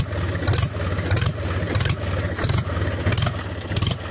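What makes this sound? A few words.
mini tractor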